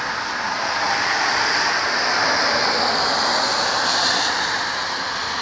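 Tyres hissing on a wet, slushy road as a vehicle passes: a swelling hiss that peaks about three and a half seconds in and then fades.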